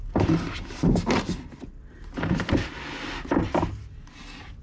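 Manga paperbacks being slid into a row on an IKEA Billy bookshelf: several soft knocks of books against the shelf and each other, with covers scraping as they are pushed in.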